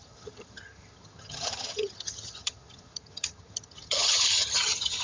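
Footsteps crunching through dry fallen leaves, with the loudest burst of crunching about four seconds in. A few sharp clicks come just before it.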